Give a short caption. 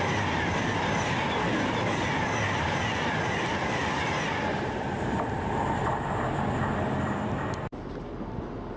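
Class 390 Pendolino electric express sounding its horn in short stepping notes as it nears.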